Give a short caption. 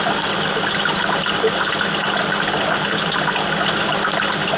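Small frog-figure garden fountain spouting a thin jet of water.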